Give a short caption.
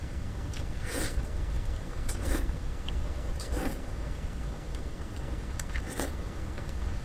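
Someone eating: biting and chewing, with small clicks and about six short, louder crunchy bursts, over a steady low rumble.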